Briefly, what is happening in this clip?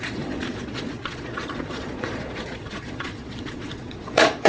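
Phillips screwdriver turning a small screw into a metal 3.5-to-2.5-inch SSD bracket: light metallic ticks and clicks.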